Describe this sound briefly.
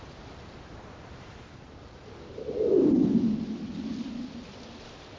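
Sea surf washing steadily on a beach.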